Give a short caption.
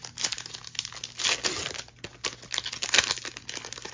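Foil Magic.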